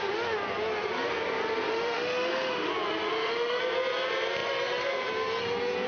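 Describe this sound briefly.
Several small dirt-track race car engines racing together, their pitch rising and falling again and again as the cars lap the oval.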